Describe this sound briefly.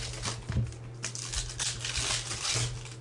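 Foil wrapper of a trading-card pack crinkling and tearing in the hands as it is pulled open, in quick irregular crackles.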